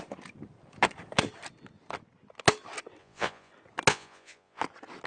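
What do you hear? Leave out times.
Hand staple gun firing staples through black roofing underlayment.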